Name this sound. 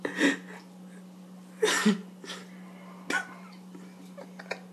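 cough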